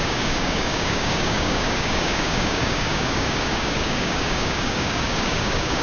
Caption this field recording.
August 10th 2022, Uiam Dam after heavy rains